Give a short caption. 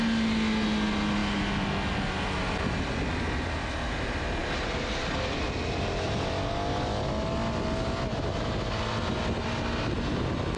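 CFMOTO 250SR single-cylinder motorcycle engine under way over steady wind and road noise.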